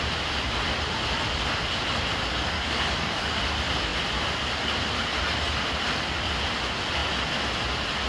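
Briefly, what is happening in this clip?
Steady rain falling, with a thin stream of water running from a plastic downpipe onto the wet lid of a large water jar. It is an even, unbroken patter with no separate knocks or drips standing out.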